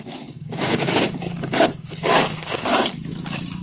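Rustling in grass and undergrowth in short irregular bursts, from feet and the hand-held camera brushing through the vegetation.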